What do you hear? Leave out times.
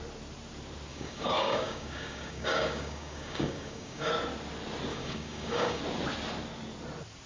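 A man breathing heavily in a few long, ragged breaths.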